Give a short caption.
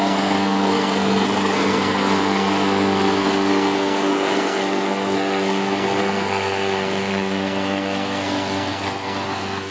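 Single gas engine of a remote-controlled, converted Craftsman walk-behind lawn mower running steadily as the mower drives across the lawn.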